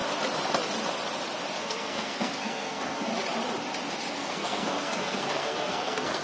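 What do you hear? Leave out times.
A dense shoal of large fish thrashing and splashing at the water's surface, making a continuous churning patter of many small splashes.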